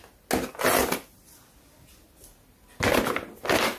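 Plastic kit pouch being opened by hand, crinkling and rustling in short bursts with a quiet gap of about two seconds in the middle.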